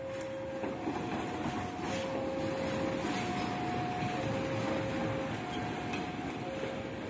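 A KAI CC201 diesel-electric locomotive running past with a baggage car during a shunting move, its engine running and its wheels rolling over the rails, growing louder about half a second in. Over it, a level-crossing warning alarm sounds, switching back and forth between two tones, each held about a second.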